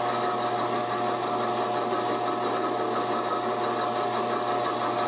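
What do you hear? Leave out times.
Metal lathe running under load while a carbide cutter on a hand-fed cone-cutting attachment cuts aluminum round stock: a steady mechanical hum with several steady tones over the hiss of the cut.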